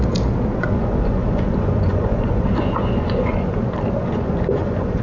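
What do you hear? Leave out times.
A person biting and chewing a Big Mac with tartar sauce: soft wet chewing with a few sharp mouth clicks.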